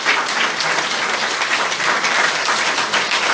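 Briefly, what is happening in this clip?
A roomful of people applauding, many hands clapping together in a dense, irregular patter.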